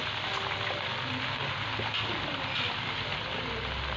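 Water spinach (kangkung) sizzling in a hot wok of oil as handfuls of freshly washed, wet leaves are dropped in: a steady frying hiss, with a couple of short sharp clicks about two and three seconds in.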